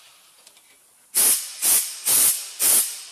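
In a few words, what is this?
spray nozzle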